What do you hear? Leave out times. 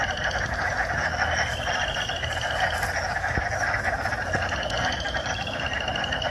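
Spring frog chorus in a wetland pond: a dense, continuous chatter of many frogs calling at once.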